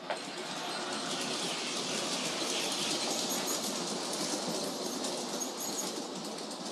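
Lionel O-gauge Amtrak Dash 8 and Superliner model train running on the track after the transformer throttle is turned up: a steady running noise of motor and wheels that starts about a third of a second in.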